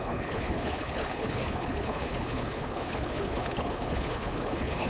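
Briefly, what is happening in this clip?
Empava whirlpool tub's air-bubble jets running.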